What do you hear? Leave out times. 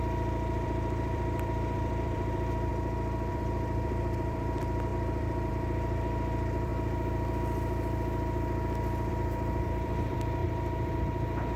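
An engine running steadily at a constant speed, with a steady whine over its drone and a few faint clicks.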